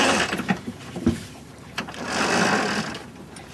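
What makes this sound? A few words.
sailboat rigging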